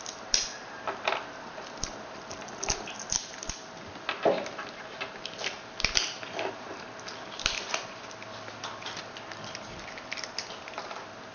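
Cats crunching and chewing dried sardine treats: irregular crisp crunches and clicks with short pauses between them.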